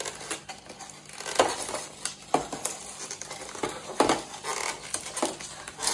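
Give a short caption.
A Pokémon trading card box's cardboard and wrapping being handled and torn open by hand: scattered crinkles, taps and small tearing sounds.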